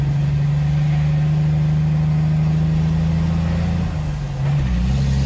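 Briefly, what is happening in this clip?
Tractor-trailer's diesel engine heard from inside the cab, running under load as the truck climbs a grade.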